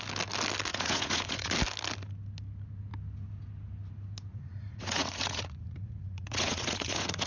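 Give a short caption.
Plastic snack packets crinkling as they are handled, in three bursts.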